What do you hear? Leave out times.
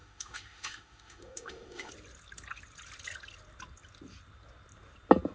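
Water dripping and splashing in a metal basin as boiled beef legs are lifted and rinsed by hand.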